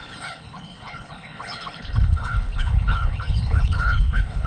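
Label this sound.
goose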